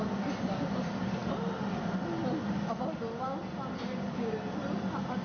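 Silk-reeling machinery running with a steady low hum, voices talking over it and a few faint clicks.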